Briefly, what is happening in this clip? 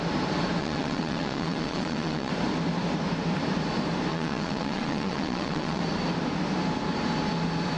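Boeing 787-8's Rolls-Royce Trent 1000 turbofan engines running at taxi power: a steady jet rumble with faint steady whining tones over it.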